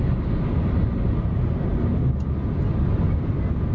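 Steady road and wind noise inside a moving car's cabin: a continuous low rumble.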